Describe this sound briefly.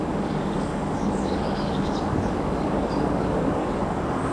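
British Rail Class 14 diesel-hydraulic locomotive D9555 running slowly at a distance.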